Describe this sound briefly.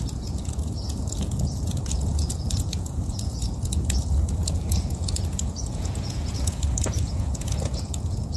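Wood fire burning in a wire-mesh cylinder, crackling and popping irregularly and often over a steady low rumble of the flames.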